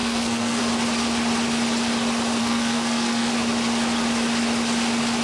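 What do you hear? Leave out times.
A steady hum at one pitch under an even hiss, unchanged throughout.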